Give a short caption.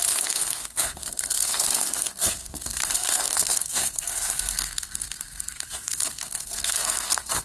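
Floam slime packed with foam beads and clear beads being squeezed, kneaded and stretched by hand, giving a dense, irregular run of crunchy crackles and pops.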